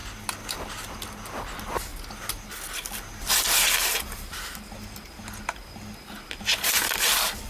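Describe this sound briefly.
Adhesive tape strips being peeled off a brass model locomotive with metal tweezers.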